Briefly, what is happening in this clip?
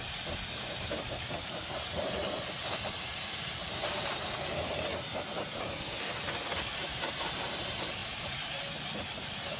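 Aerosol can of brake parts cleaner spraying through its extension straw into the inside of a steel oil pan, a steady hiss of the jet hitting the metal.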